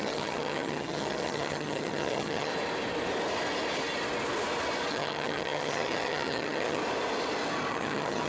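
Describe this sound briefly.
A freight train of tank cars rolling past at close range, a steady loud rumble and clatter of steel wheels on the rails with a thin steady squeal from the wheels.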